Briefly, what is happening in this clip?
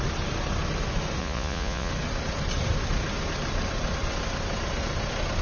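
An ambulance van's engine running steadily at idle, a low rumble throughout.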